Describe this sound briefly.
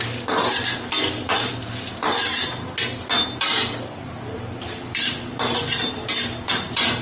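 Metal spatula scraping and stirring in a kadhai while peanuts, dals, curry leaves and dried red chillies sizzle in hot oil for a tadka.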